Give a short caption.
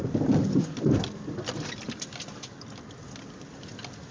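Vehicle crawling over a rough, rutted dirt track, heard from inside the cab.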